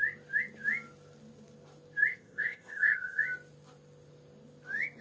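Pet green parakeet giving short whistled notes, each a quick rise and fall: four in a row, a pause, four more, then a few more near the end. A steady low hum runs underneath.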